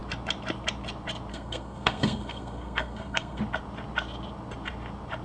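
Irregular small plastic clicks and taps, a few a second, from a Braun coffee grinder's plastic housing and its lid-switch contact and motor parts being worked by hand, with one sharper click about two seconds in.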